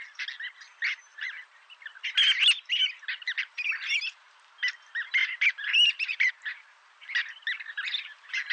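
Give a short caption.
A flock of birds calling all at once, a dense unbroken chatter of short overlapping calls, swelling louder in places.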